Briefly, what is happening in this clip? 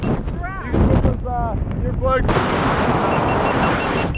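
Wind buffeting the camera microphone under an open tandem parachute, a steady low rumble.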